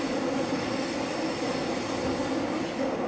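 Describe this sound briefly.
Seoul Subway Line 8 train car running between stations, heard from inside the car: a steady rumble of wheels and running gear.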